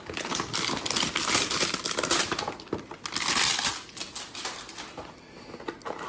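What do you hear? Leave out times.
Foil pack of football trading cards crinkling and tearing as it is opened by hand, with the cardboard hanger box rustling as it is handled. Irregular bursts of crinkling.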